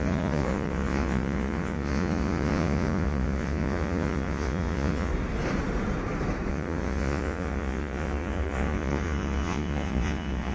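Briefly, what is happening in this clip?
Freight train's wagons and brake van rolling past on the rails.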